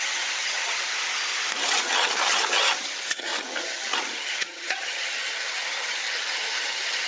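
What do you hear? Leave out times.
Chopped vegetables frying in a large aluminium pot, a steady sizzle throughout.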